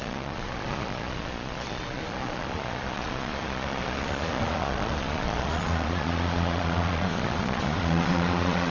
neoscenes: walk to Parliament Station